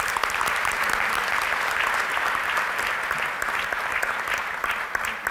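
Audience applauding: a dense, steady patter of many hand claps that starts to die away near the end.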